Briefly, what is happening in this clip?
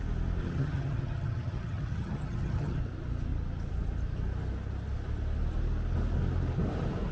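City street traffic: motor vehicle engines running, a steady low rumble.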